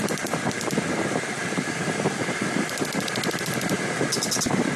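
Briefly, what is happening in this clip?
A copper-tipped flintknapping tool scraped quickly along the edge of a Coshocton flint preform, giving short bursts of rapid rasping clicks several times over; the strokes abrade the edge to prepare it for pressure flaking. A steady faint hum runs underneath.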